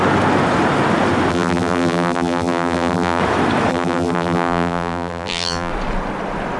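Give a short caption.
Steady rush of waves and water along the shore.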